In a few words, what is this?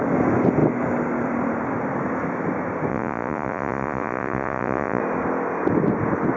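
bus engine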